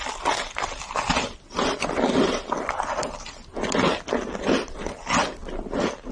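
Biting and chewing a chocolate chip cookie sandwich filled with marshmallow: irregular crunches several times a second, with brief lulls between bites.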